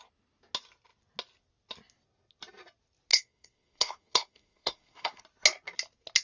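A run of short, sharp clinks and clicks at uneven spacing, coming faster and with a slight ring near the end.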